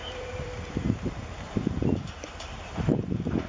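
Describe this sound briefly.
Freight wagons and a diesel-electric locomotive moving slowly during shunting, with irregular bursts of clanking and rattling from the wheels and couplings over a steady low rumble.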